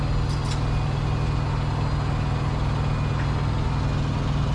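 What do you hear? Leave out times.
A heavy engine idling steadily.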